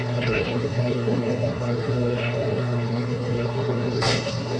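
Briggs Conserver toilet refilling just after a flush, with water swirling in the bowl and running in steadily under a low hum. A short sharp click comes about four seconds in.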